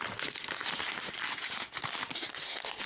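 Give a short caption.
White paper envelope being handled and opened by hand, its paper crinkling and rustling with many small crackles.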